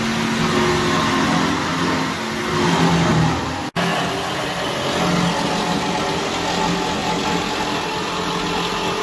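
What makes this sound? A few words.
machine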